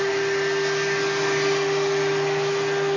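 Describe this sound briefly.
CNC machine running: a loud, steady, high spindle whine.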